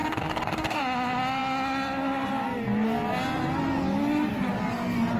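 Several autocross race cars' engines running hard at once, their notes rising and falling as the drivers accelerate and lift on the dirt track. Near the end one engine drops low and then climbs again.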